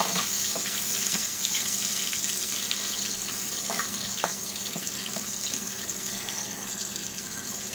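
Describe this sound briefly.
Minced garlic sizzling steadily in hot frying oil in a metal wok.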